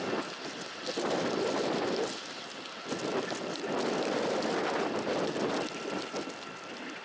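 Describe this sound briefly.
Alco RS11 diesel locomotive running, its sound mixed with wind gusting on the microphone and rain, rising and falling in uneven swells.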